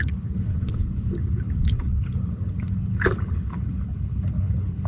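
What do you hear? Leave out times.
Water sloshing and splashing against the boat's side as a striped bass is held in the water to revive it before release, ending in a couple of loud splashes as the fish kicks free. Underneath runs the steady low hum of the boat's idling engine.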